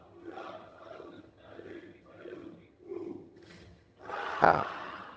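A large group of Indonesian Army soldiers shouting a military yel-yel chant in unison. Short rhythmic shouts come about every two-thirds of a second, then one longer, louder shout about four and a half seconds in.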